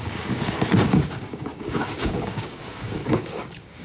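A cardboard shipping box being handled and opened by hand: a few irregular knocks and scrapes, the loudest about a second in.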